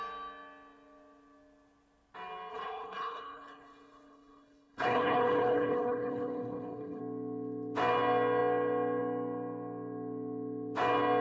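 A large church-type bell struck three times, about three seconds apart, each loud stroke ringing on into the next: the great bell tolling the strokes of midnight. About two seconds in, before the first stroke, comes a softer quick group of lighter bell strikes.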